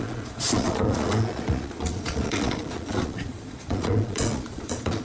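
Light clicks and taps of a thin tool knocking against a plastic spider enclosure, a few scattered strikes with the sharpest about four seconds in.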